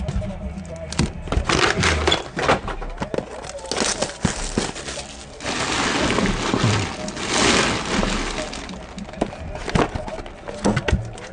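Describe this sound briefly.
Plastic shrink-wrap being torn and peeled off sealed trading-card boxes, crinkling as it comes away, with clicks and taps from the boxes being handled.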